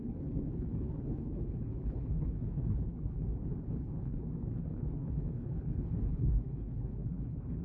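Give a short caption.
Road and engine noise of a car driving at highway speed, heard from inside the cabin: a steady low rumble.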